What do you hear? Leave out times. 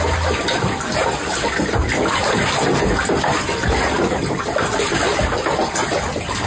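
Water splashing and sloshing in a shallow plastic tub as otters swim and play in it.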